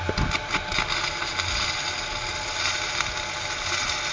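Stick-welding (MMA) arc from an inverter welder set to 68 amps, crackling and sizzling steadily while a bead is run.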